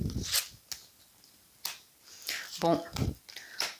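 An oracle card being drawn from the spread and laid on a cloth mat: a soft rustle at first, then a few light clicks and taps of card on card.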